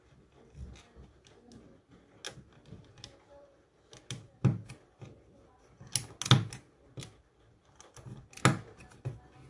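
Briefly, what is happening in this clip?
Lego bricks and small plastic pieces clicking and snapping together as they are pressed onto a baseplate and handled, in scattered sharp clicks with a few louder snaps along the way.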